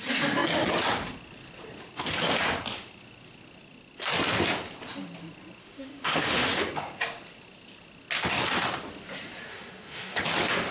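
A roomful of people slapping their hands on tables in unison, six times about two seconds apart. Each slap is the group's response to a word shown in a 2-back working-memory task, made with the left or the right hand.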